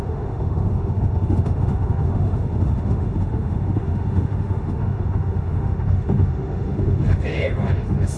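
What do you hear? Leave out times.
Tyre and wind noise inside a Tesla's cabin at highway speed.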